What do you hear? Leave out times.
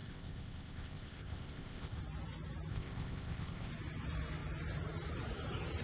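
Steady, high-pitched chorus of insects droning without a break, with no pauses in the buzzing.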